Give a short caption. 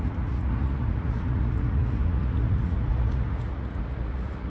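A steady low rumble with a faint hum, like a distant motor, under a few light clicks.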